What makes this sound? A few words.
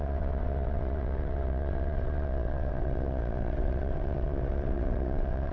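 paramotor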